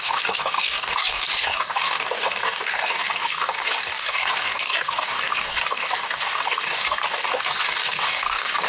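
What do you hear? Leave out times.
Shallow stream trickling steadily over rocks, with occasional splashes from hands working in the water.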